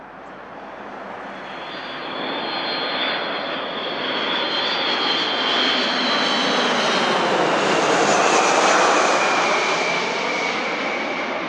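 Boeing KC-135 Stratotanker's four turbofan engines on landing approach, passing low overhead. The jet roar builds to a peak about two-thirds of the way through and then fades as it moves away, with a high fan whine that drops in pitch as it goes by.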